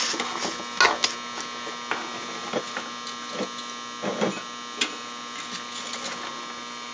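Steady electrical hum under scattered small clicks and taps as wires are handled and pulled off a pulse motor on a workbench. A sharp click about half a second in is the loudest sound.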